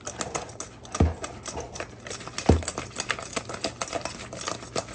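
Chicken wings being shaken in a container to coat them in Alfredo sauce: a quick, irregular run of rattling taps and clicks, with a few heavier thumps.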